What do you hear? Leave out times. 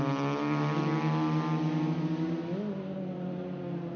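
Suzuki Swift racing car engine revving hard.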